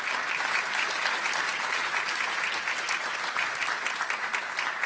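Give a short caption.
Audience applauding: many hands clapping steadily.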